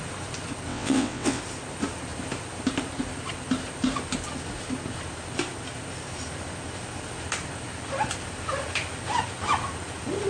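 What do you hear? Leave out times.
Silicone spatula scraping and tapping in a stainless steel bowl of cheesecake batter: irregular light taps.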